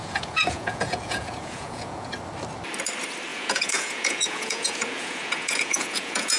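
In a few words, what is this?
impact wrench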